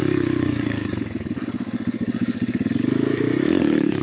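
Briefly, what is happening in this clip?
Apollo RFZ 125cc pit bike's single-cylinder four-stroke engine being ridden, revving up and down over and over as the throttle is opened and closed.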